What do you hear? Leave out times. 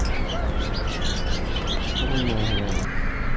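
Many birds chirping busily in quick, overlapping calls.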